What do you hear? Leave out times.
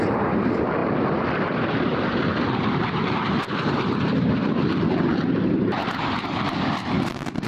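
Military fighter jet flying past with loud, steady jet engine noise.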